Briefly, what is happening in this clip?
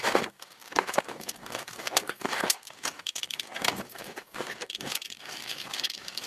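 Machine bolts being turned by hand with a screwdriver up through a plywood pedalboard into a guitar pedal's metal enclosure: irregular clicks, scrapes and small rattles. The pedals and the board are knocked and shifted about on a wooden bench as they are lined up.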